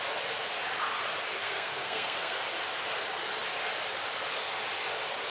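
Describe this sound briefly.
Steady rush of running water, such as hot-spring water pouring into a bath or a river flowing.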